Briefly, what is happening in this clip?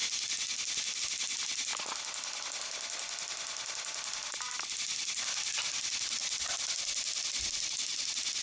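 Battery-powered Thomas toy train running on blue plastic track, a steady whirring rattle of its small motor and wheels on the track.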